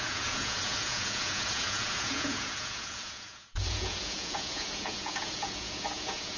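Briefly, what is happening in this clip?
Chopped onion, whole spices and ginger-garlic paste sizzling in oil in a frying pan while a wooden spoon stirs them.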